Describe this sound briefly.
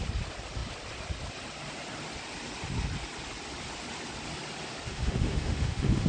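Tall waterfall splashing down a rock cliff face: a steady rushing hiss of falling water.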